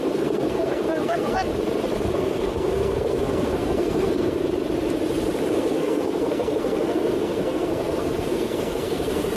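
Steady buzzing drone of a Balinese kite's guangan, the hummer bow strung across the kite's top, vibrating in the wind. A few brief high chirps come about half a second in.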